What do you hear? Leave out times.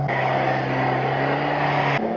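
Off-road 4x4 engines revving hard under load, in a string of short clips whose engine pitch jumps at each cut. The revving rises and falls.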